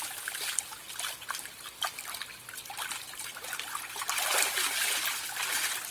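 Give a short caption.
A person swimming in a small pool, splashing and sloshing the water in three long stretches with brief lulls between.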